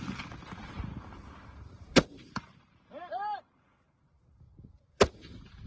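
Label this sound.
rifle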